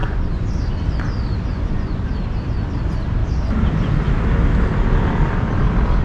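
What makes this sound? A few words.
birds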